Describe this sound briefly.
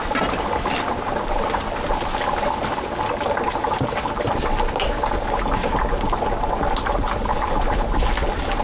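Rice porridge boiling hard in a large pot over a wood fire: a steady bubbling with scattered pops and clicks.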